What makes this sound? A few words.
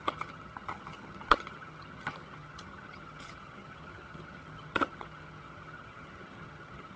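chopsticks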